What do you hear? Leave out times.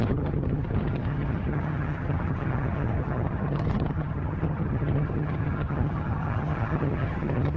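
Car driving at speed: steady engine and road noise with wind buffeting the microphone, and a few faint clicks or rattles now and then.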